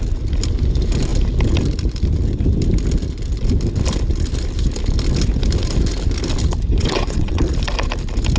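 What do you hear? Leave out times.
Downhill mountain bike running fast over a rough dirt trail: a steady rumble of tyres on the ground with frequent clatters and knocks as the bike rattles over bumps, and wind buffeting the microphone.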